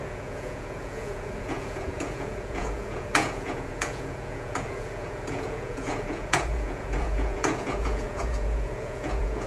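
Steel spoon stirring and scraping grated pumpkin as it roasts in ghee in a steel kadai, with sharp clinks of the spoon against the pan every second or so over a steady hum. The pumpkin is being roasted until its remaining moisture cooks off.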